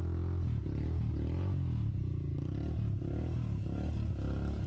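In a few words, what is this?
motorcycle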